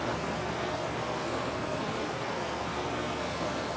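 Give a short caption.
Steady wind noise on the microphone over open sea.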